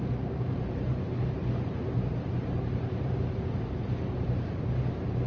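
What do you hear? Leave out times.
Motor yacht's engines running steadily underway, a steady low hum, with the rush of water along the hull and its wake.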